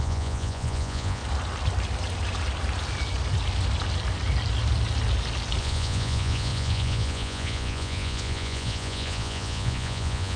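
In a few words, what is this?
sizzle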